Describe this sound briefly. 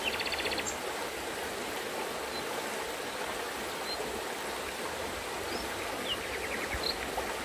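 Shallow mountain river running fast over stones, a steady rushing and babbling of water. A few short, high bird chirps and trills come through now and then.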